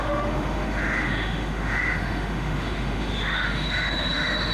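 Crows cawing, short harsh calls repeated every second or less. About three seconds in, a thin steady high squeal from the departing passenger train's wheels sets in under them.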